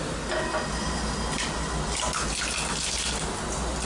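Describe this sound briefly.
Water dripping amid light clicks and clinks of kitchen utensils.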